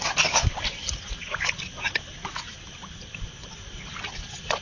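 Water dripping and small splashes with handling clicks as a hand landing net is worked over a weedy pond, busiest in the first two seconds and then thinning to occasional ticks.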